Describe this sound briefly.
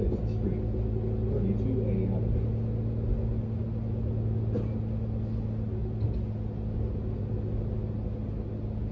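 Cummins L9 diesel of a 2022 New Flyer XD40 bus, heard from inside the cabin, with an Allison automatic transmission. The engine drone is steady, rises and falls in pitch in places, and has a low road rumble under it.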